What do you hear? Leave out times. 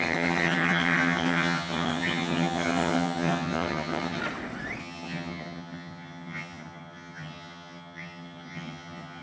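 Three Traxxas X-Maxx 8S electric RC monster trucks driving in slushy snow: their brushless motors whine as they speed up and back off, with tyres churning through the snow.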